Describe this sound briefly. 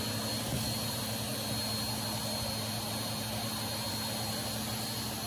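Vacuum cleaner running steadily with a constant hum and high whine, its bare hose nozzle sucking up a matted pile of lint, hair and grit from carpet. A few short knocks come through as bits of debris are pulled up the hose.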